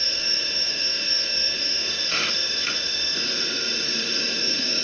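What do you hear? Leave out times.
3.5-inch IDE hard drive spinning with a steady high whine while its heads seek continuously back and forth under a seek test, with a flickering seek noise underneath.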